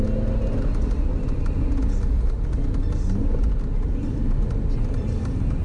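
Audi TT RS's turbocharged five-cylinder engine and tyre noise on a wet road, heard from inside the cabin while driving uphill. A steady engine note fades about a second in, leaving a low rumble, with a brief rising note near halfway.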